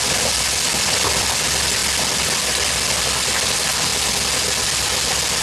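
Pork chops frying in hot oil in an electric deep fryer: a steady, even sizzle.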